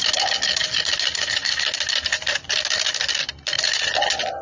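Clatter stick shaken hard, a fast rattling clack of its loose slats in three bursts with short breaks, the last stopping about four and a half seconds in. It is a noise used in protection training to startle and work up the dog.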